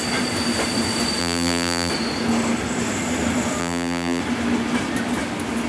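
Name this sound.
train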